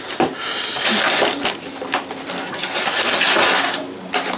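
Scissors snipping through a plastic strapping band on a cardboard box, with a sharp snip at the start. The cut straps then rustle and scrape against the cardboard as they are pulled off, with a few small clicks and knocks.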